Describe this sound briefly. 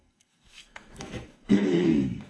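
Scattered kitchen handling sounds as a refrigerator is opened and a tub of butter is taken out.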